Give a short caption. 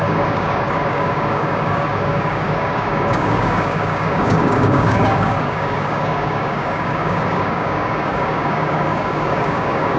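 Steady road and engine noise inside a car's cabin as it speeds up from about 50 to 75 km/h.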